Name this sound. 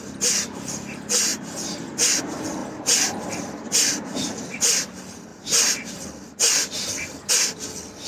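breathing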